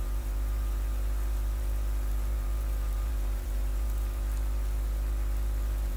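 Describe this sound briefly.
Steady low electrical hum with a faint even hiss, unchanging throughout.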